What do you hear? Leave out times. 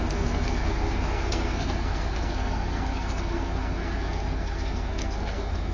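Loaded Mitsubishi Fuso dump truck's diesel engine running as the truck drives slowly past.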